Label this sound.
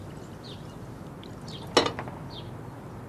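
drip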